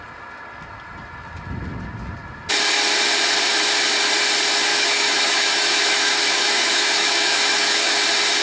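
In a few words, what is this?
shop vacuum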